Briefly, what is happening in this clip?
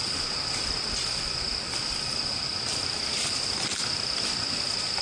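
Insects trilling steadily at a high pitch in tropical forest.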